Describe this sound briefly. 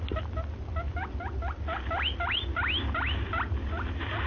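A hare squeaking in quick runs of short, high, rising and falling notes over a steady low hum.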